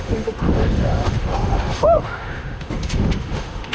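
Indistinct voices of people on the deck over a steady low rumble of wind buffeting the microphone aboard the boat.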